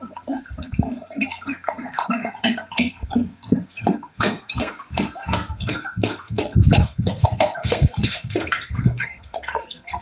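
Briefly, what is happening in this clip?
Used cooking oil glugging out of a plastic jug and splashing through a plastic strainer into a plastic bucket.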